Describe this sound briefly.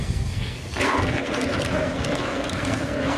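Mountain bike descending a rough trail.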